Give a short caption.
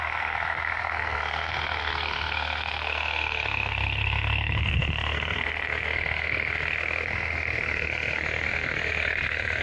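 An engine running steadily.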